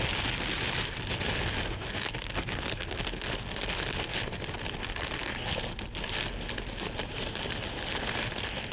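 A hand stirring and sifting through a cloth-lined plastic bowl of buttons, beads, sequins and beach glass: a dense, steady patter of small plastic and glass clicks and clatters, close-miked.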